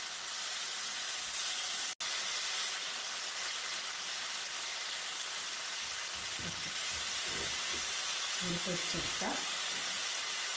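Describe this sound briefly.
Chili-marinated chicken pieces sizzling in hot sunflower oil in a frying pan as they are laid in one by one, a steady hiss.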